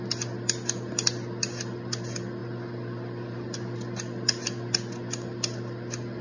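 Hand vegetable peeler scraping strips off a carrot in quick, irregular strokes, each a short crisp scrape, with a pause of about a second midway. A faint steady hum runs underneath.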